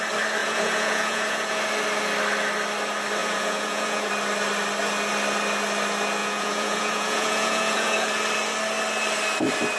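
Countertop blender motor running steadily with a low hum, emulsifying eggs into mayonnaise as oil is poured in, with a brief knock near the end.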